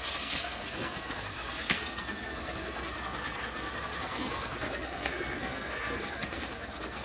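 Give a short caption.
Boat motor running steadily with a low hum, with a few knocks and short rustles of a plastic bag as lobsters are packed into a plastic cooler.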